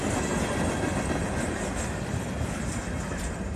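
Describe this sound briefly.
Freight train cars rolling past at close range: double-stack container cars, tank cars and a centerbeam flatcar, their steel wheels clacking steadily over the rail joints and crossing under a continuous rumble.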